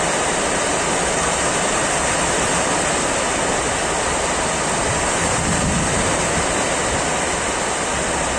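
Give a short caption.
Small sea waves breaking and washing onto a beach.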